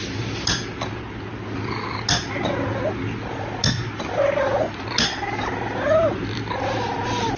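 A puppy whimpering softly in short wavering cries, with four sharp knocks about a second and a half apart as a spiky rubber ball hits the hard floor.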